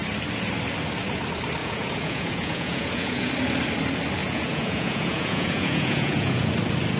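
Road traffic of trucks and motorcycles driving slowly past, engines running steadily; a little louder near the end as motorcycles pass close.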